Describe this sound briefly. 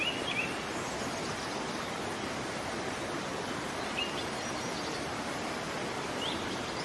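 Steady rush of a waterfall.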